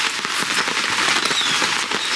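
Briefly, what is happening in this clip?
Steady rain falling on the camping tarp overhead, a constant hiss full of small drop ticks.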